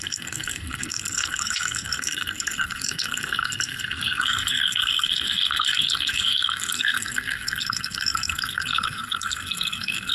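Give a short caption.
Borewell water from a plastic irrigation pipe outlet dripping and trickling into a muddy channel.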